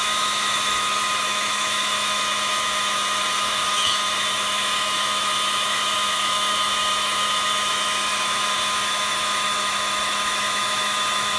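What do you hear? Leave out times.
Handheld hair dryer running steadily, its motor and fan giving a constant hum with several held tones.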